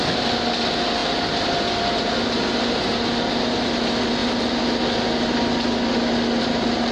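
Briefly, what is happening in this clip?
Concrete mixer truck and concrete pump engines running steadily under load as the truck discharges concrete into the pump's hopper: a constant mechanical drone with a steady hum that drops out briefly a few times.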